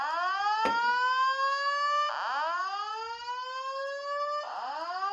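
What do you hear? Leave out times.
Fire alarm speaker strobe sounding a whoop tone.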